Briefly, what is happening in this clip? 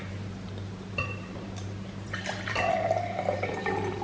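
Water poured from a glass jug into a drinking glass.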